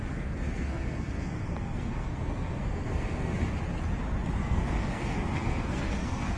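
Steady wash of rain and wind, with wind rumbling on the microphone; it grows slightly louder near the end.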